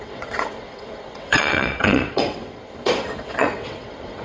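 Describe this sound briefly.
Irregular clinks and taps of small hard objects being handled on a tabletop, such as makeup containers, brushes and cups. They come in several short clusters.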